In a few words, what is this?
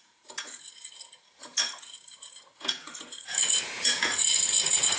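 fork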